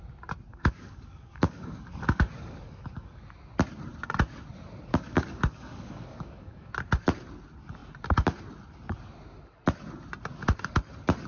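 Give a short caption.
Aerial firework shells bursting in a rapid, irregular string of sharp bangs, several close together at a time, with a few short lulls.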